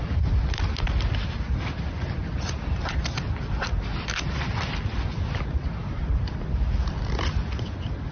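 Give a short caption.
Fixed-blade knife shaving thin curls off a wooden stick to make a feather stick: a series of short, irregular scraping cuts.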